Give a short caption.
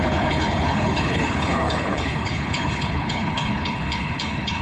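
A diesel freight train rolls past close by.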